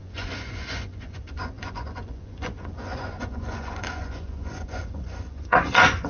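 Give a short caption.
Handheld rotary tool running with a small bit cutting into a wooden knife handle: its motor pitch dips and recovers several times as the bit bites.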